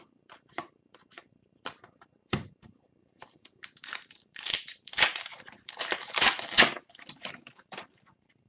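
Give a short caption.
Upper Deck hockey trading cards being handled and flicked through one by one: a string of light clicks and slides.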